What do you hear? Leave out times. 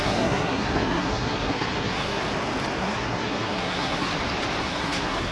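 Steady rushing noise of surf breaking on the beach, mixed with wind.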